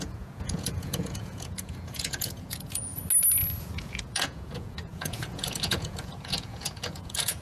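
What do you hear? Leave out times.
Irregular metallic clinks and clicks of steel lug nuts, sockets and a wrench being handled and run onto the wheel studs as a wheel is bolted on, with short ringing chinks of metal on metal.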